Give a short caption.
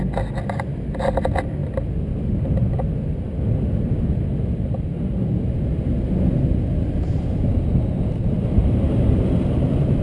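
Inline skate wheels rolling fast on a concrete parking-garage ramp, a steady rumble.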